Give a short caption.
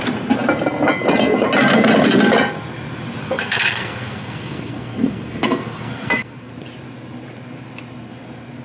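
Breakfast being made at a kitchen counter.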